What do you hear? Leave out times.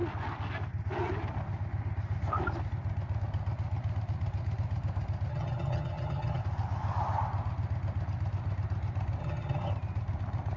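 Harley-Davidson V-twin motorcycle engine running steadily at cruising speed, a low continuous drone.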